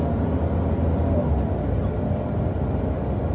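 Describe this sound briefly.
Mercedes-Benz O405NÜ city bus's diesel engine idling with a steady low rumble.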